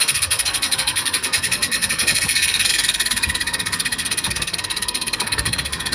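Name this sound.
model steam locomotive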